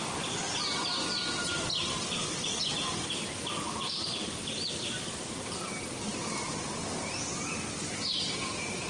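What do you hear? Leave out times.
Outdoor ambience.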